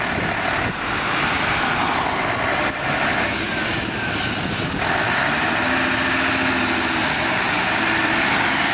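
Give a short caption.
Heavy Mercedes-Benz fire engines driving past with their diesel engines running.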